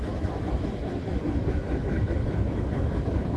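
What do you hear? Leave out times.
CN freight train rolling steadily past, a continuous rumble of the cars' wheels on the rails with some clickety-clack over rail joints.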